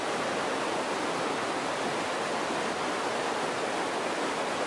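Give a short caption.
Mountain creek rushing over a boulder-strewn bed in whitewater rapids: a loud, steady hiss of tumbling water.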